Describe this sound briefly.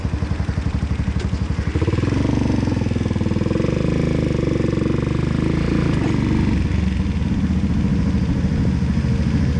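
Keeway K-Light 202's single-cylinder engine running with a steady low firing beat.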